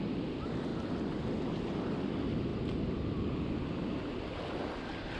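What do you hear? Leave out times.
Fast river rapids rushing and splashing in a steady, loud wash of water noise.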